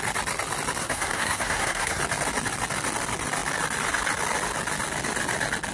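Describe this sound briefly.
Pilot boat's engine running steadily while it holds alongside a ship, with water rushing between the hulls.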